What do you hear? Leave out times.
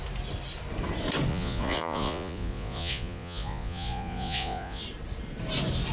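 Small birds chirping in the background: a run of short, falling chirps.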